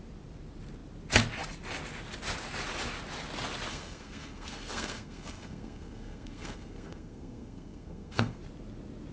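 Crinkly plaid fabric sheet rustling as a cat teaser is pushed around beneath it and pokes up through holes in it. A sharp click about a second in and another near the end stand out above the rustling.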